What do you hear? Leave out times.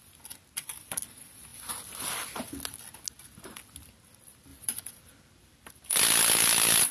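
Cordless impact wrench hammering on a rusty strut shaft nut while the shaft is held with locking pliers. It runs in three bursts.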